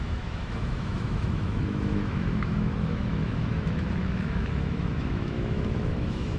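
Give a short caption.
Steady low rumble of road traffic.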